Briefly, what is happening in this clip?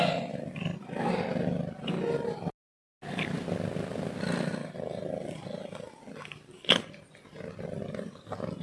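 Cat purring, a quiet continuous rumble.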